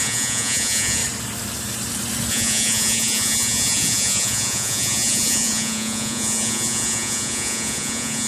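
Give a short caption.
Hydraulic power unit of a metal-chip baler running: a steady electric-motor and pump hum under a loud high hiss.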